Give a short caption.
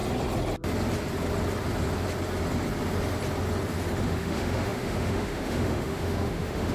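Lorry's diesel engine idling steadily, heard from inside the cab.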